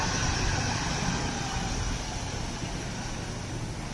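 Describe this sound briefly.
Single-decker city buses running and manoeuvring nearby.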